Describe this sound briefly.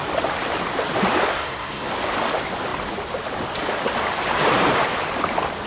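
Coloured pencil shading on paper: a Derwent Inktense pencil scratching across the page, its hiss swelling and fading as the strokes go on.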